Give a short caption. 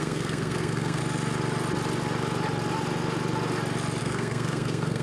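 Gravely Pro 12 walk-behind tractor running steadily under load, its engine driving a rotary brush-mower deck that cuts through brush and vines.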